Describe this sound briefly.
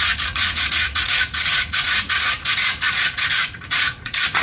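Ratchet wrench with a 4 mm hex bit clicking in two long runs of quick, even clicks, with a few single clicks between, as it loosens the bolts holding the heat shield on a motorcycle's catalytic converter.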